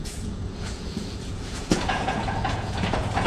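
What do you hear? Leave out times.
Metal scraping and rattling as the steering rod of a John Deere 175 riding mower is worked down and out of its steering column.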